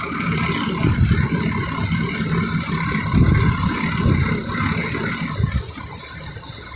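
Fire engine's motor running steadily, with irregular low rumbles a few seconds in.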